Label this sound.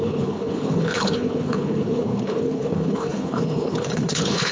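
plastic hose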